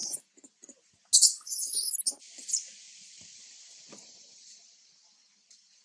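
Infant long-tailed macaque screaming in shrill, high-pitched squeals: a short burst at the start and a longer one about one and a half seconds in. They are distress cries from a baby being pinned down by its mother.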